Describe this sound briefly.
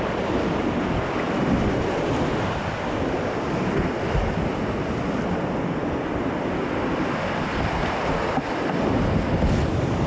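Whitewater rapids rushing steadily and loudly around a kayak, heard close up from a helmet camera, with wind buffeting the microphone.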